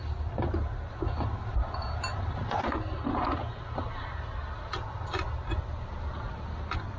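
Scattered light clicks and clinks of RCA cable plugs being handled and pushed into a car amplifier's inputs, a few of them sharper about two and a half seconds in.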